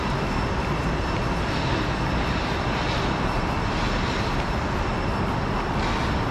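Steady city street din: a low rumble of distant traffic and machinery, with a faint steady high whine over it.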